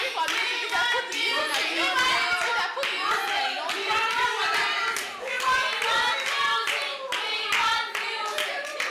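A group of women clapping and singing together, with sharp hand claps coming about once or twice a second over the voices.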